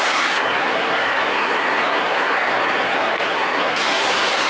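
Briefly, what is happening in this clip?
Steady outdoor hiss.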